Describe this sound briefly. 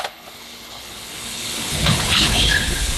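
Foundry noise around a pour of molten metal from a furnace spout into a ladle: a low steady hiss with scattered metallic knocks.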